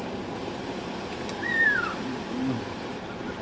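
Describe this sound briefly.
Ocean surf.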